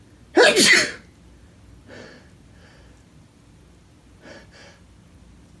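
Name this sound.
sneeze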